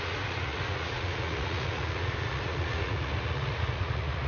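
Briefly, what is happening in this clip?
Two jet airliners spooling up their engines for takeoff, one after the other.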